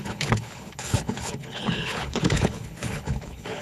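Cardboard box being opened by hand, heard from inside the box: a run of irregular tearing, scraping and rustling as the flaps are pulled apart.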